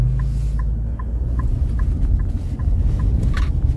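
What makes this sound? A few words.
car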